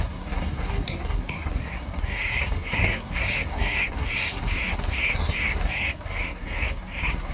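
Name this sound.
bird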